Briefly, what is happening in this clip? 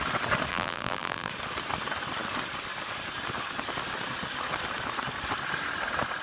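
Motorcycle riding at speed: a steady rush of wind and road noise over the running engine.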